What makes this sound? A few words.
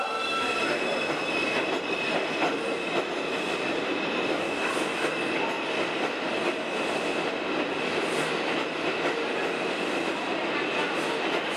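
subway train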